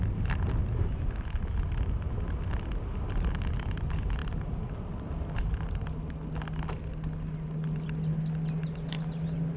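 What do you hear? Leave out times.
A motor vehicle on the move.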